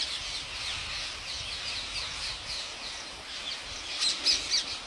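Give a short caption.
A large flock of rose-ringed parakeets squawking together in a dense, unbroken chorus of shrill calls.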